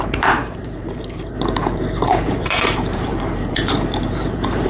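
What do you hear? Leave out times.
Chunk of cornstarch being bitten and chewed close to the microphone: irregular soft crunches and crackles, with a few sharper crunches among them.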